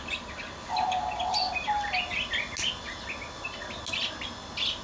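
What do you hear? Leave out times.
Small aviary birds chirping, many short high chirps overlapping throughout.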